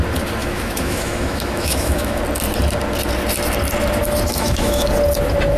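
Rapid small clicks and crinkles of plastic being handled, thickest in the middle seconds, over a faint steady tone.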